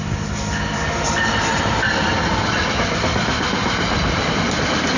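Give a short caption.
NJ Transit test train hauled by ALP-45DP and ALP-46A locomotives passing by on electrified track.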